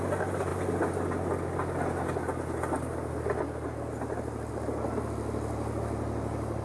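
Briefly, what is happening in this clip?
Engine of a Long 510 farm tractor running steadily as it works a box blade along a gravel driveway.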